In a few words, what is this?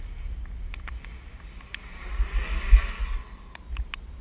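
quadcopter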